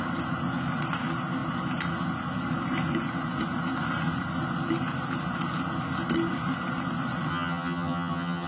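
A steady, even hum, with a few faint clicks of a Rubik's cube's plastic layers being turned.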